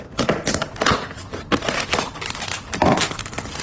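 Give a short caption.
Packaging being handled as a white cardboard box is cut open and unpacked: scattered crinkling, rustling and small clicks and scrapes of card and paper.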